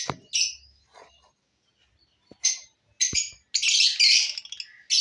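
Caged lovebirds chirping in short, high bursts, with a longer run of chatter about four seconds in. A couple of sharp clicks come in between.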